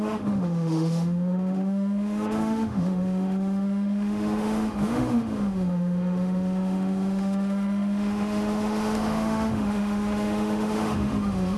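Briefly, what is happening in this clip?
Renault Clio 16V rally car's four-cylinder engine heard from inside the cockpit, held at high revs under hard acceleration. The revs dip briefly and pick up again several times at gear changes and lifts for corners.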